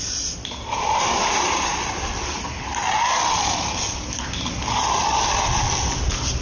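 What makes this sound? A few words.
toy car motor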